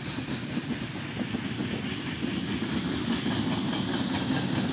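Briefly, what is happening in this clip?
Heavy freight train of open gondola wagons rolling past close by at speed.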